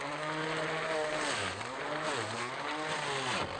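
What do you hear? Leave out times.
Battery-powered string trimmer with metal cutting blades running under load in tall grass. Its electric motor whines steadily, and the pitch dips and recovers again and again as the motor bogs down in the higher growth.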